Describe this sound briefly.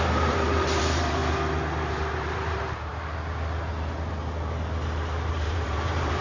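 Heavy trucks passing on a highway.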